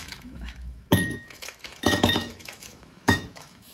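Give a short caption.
Sharp metallic clinks and taps, several with a short ring, as metal tongs pick up pork slices and set them on a wire grill over charcoal.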